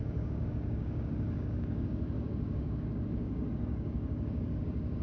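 Intercity coach running along the road, heard from inside the passenger cabin: a steady low drone of engine and road noise with a faint steady hum.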